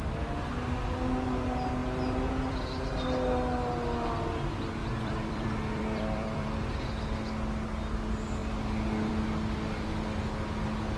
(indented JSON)
{
  "title": "heiligenhaus, am alten steinbruch",
  "date": "2008-07-02 22:43:00",
  "description": "flughimmel und vogelstimmen im talecho des alten steinbruchs, morgens - dazu das lärmen von zweitaktern und einem ferngesteuerten modellflugzeug\nproject: :resonanzen - neanderland - soundmap nrw: social ambiences/ listen to the people - in & outdoor nearfield recordings, listen to the people",
  "latitude": "51.31",
  "longitude": "6.95",
  "altitude": "120",
  "timezone": "Europe/Berlin"
}